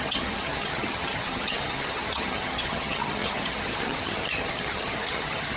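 A person chewing a grape, faint wet mouth clicks scattered every half second or so.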